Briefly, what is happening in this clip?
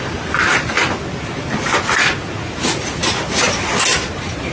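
Marker pen writing on a whiteboard: faint, short squeaks and scrapes, about a dozen irregular strokes as letters are drawn.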